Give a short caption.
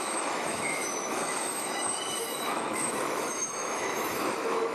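R142A subway train running through the tunnel of the City Hall loop: a steady loud rumble of wheels on rail, with high-pitched wheel squeal coming and going as the cars take the loop's tight curve.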